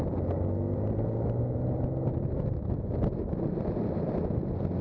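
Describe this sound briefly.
Wind rushing over a camera mounted on the rear decklid of a moving Dodge Stealth, with the car's running and road noise underneath.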